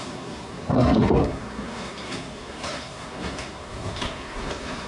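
Kitchen handling sounds: a short clatter about a second in, then a few faint light knocks.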